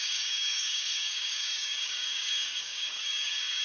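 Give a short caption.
Chainsaw running steadily as it cuts into an ash tree.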